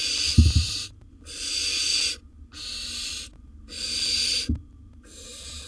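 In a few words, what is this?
barn owl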